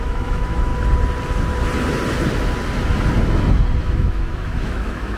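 Small waves washing onto a sandy beach, with wind rumbling on the microphone; the wash swells about one and a half seconds in and eases off again.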